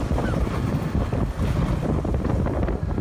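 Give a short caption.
Loud, rumbling wind noise buffeting the microphone, with scattered knocks.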